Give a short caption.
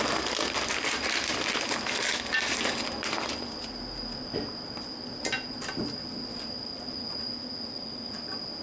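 Clear plastic bag crinkling as small shrimp are shaken out of it onto a pizza's toppings. It comes in two spells.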